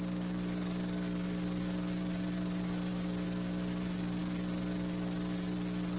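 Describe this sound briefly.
Steady electrical mains hum with a light hiss.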